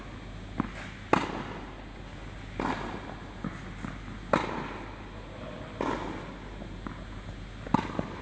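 Tennis forehand practice: three sharp racket-on-ball hits about three seconds apart, each just after a lighter ball bounce, with shoes scuffing the court between shots.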